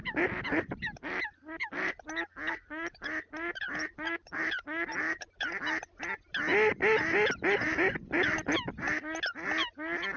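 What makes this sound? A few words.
waterfowl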